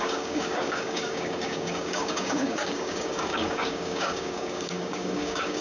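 A labradoodle and a basset hound play-fighting on a bed: low grumbling dog vocalisations with scuffling of paws and bedding and scattered short clicks, the sharpest about four and a half seconds in, over the steady hum of a window fan.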